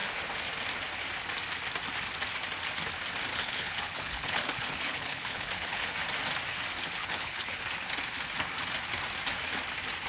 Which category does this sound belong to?
Sound effects > Natural elements and explosions